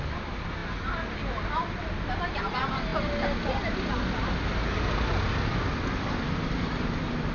No., Bó'ài St, Yonghe District, New Taipei City - SoundWalk
New Taipei City, Taiwan, 7 December 2012